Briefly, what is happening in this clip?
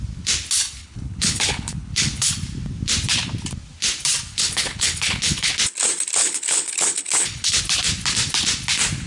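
Sig Sauer MPX .177 semi-automatic pellet rifle running on high-pressure air, firing sharp shots. A few spaced single shots come first.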